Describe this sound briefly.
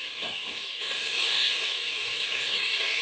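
Split black gram (mati dal) sizzling steadily in hot oil in a pressure cooker as it is poured in and stirred, with a few knocks of the spoon against the pot.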